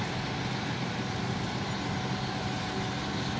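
Steady low machinery hum of a river cruise ship, heard from its deck, over a constant hiss.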